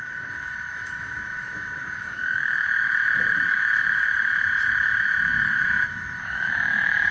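A chorus of many frogs calling together at night, a dense, steady high trill. It is quieter for the first couple of seconds, then swells. It drops off briefly about six seconds in and builds back up.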